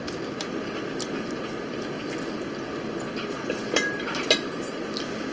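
Metal fork clinking and scraping on a ceramic dinner plate, with two sharper clinks about three and a half seconds in, the first ringing briefly. Chewing and small mouth clicks over steady room hiss.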